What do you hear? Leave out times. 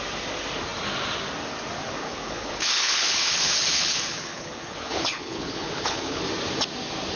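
Crankshaft grinding and polishing machinery running: a steady hiss with scattered clicks and knocks.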